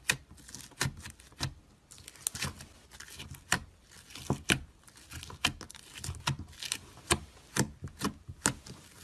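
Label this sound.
slime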